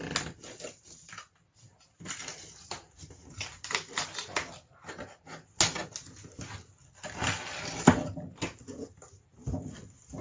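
Packing tape being picked loose and peeled off a cardboard box, in several tearing, rasping bursts with sharp snaps of tape and cardboard, the sharpest about six seconds in.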